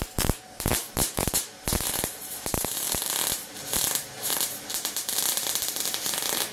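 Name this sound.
welder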